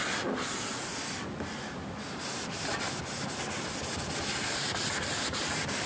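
Oil-dampened paper towel wiped back and forth over varnished wood cabinet doors: continuous rubbing, easing briefly about a second in.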